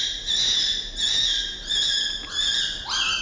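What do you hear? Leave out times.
Infant chimpanzee screaming.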